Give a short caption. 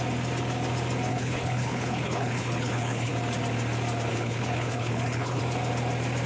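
Small tractor's diesel engine running steadily, driving a mini round baler through its PTO shaft, with the baler's machinery turning.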